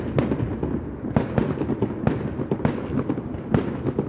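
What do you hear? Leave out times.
Fireworks display.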